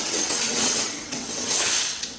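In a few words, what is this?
knocking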